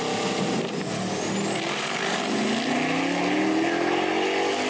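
Drag-race cars launching off the line and accelerating away down the strip, the engine note climbing steadily in pitch for a couple of seconds as they pull away.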